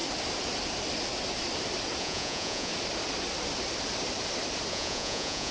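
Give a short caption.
The Kuk Karauk waterfall in full flow, water pouring and crashing over rock ledges. It makes a steady, dense rush with no breaks.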